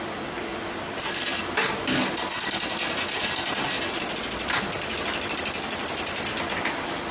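Mountain bike's rear hub freewheel clicking rapidly as the rear wheel is spun, with a couple of knocks along the way. The clicks then settle into an even tick of about eight a second and fade out near the end as the wheel slows.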